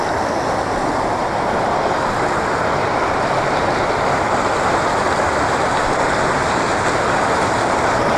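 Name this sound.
river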